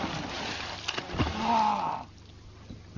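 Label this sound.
water splashing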